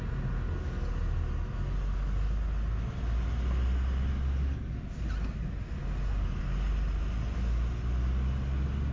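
Truck engine and road noise heard inside the cab while driving: a steady low drone.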